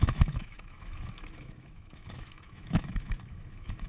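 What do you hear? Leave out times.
Giant Trance 650b mountain bike rolling over a dirt forest trail: steady tyre and wind rumble, with sharp jolts and rattles over bumps several times.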